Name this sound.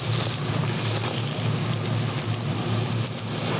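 sizzling meat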